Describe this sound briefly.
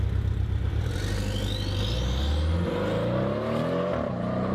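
Porsche 718 Cayman S's turbocharged flat-four running through an Armytrix valved turbo-back exhaust as the car accelerates away.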